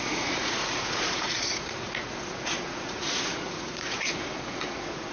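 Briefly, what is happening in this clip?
A young cat eating from a hand, making small scattered clicks and crackles.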